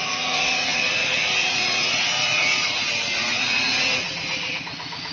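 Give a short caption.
Power tool motor running with a high whine over a fast, even mechanical rattle.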